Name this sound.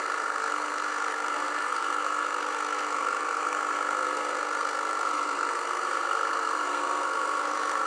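coffee machine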